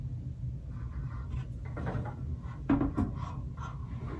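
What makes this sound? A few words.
terracotta pots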